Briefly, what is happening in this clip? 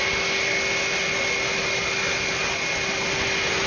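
Boeing 777's twin turbofan engines at takeoff thrust: a steady loud roar carrying a constant high whine, through the takeoff roll, liftoff and climb-out.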